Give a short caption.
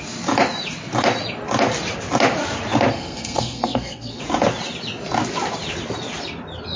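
Kitchen knife chopping bitter melon on a wooden cutting board.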